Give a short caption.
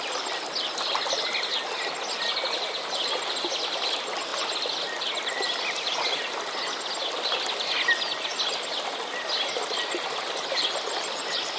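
Mutton pieces frying in hot oil in a pan, a steady sizzle with dense fine crackling.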